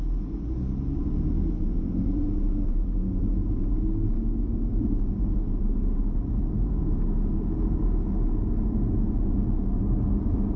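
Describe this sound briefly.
Car driving, heard from inside the cabin.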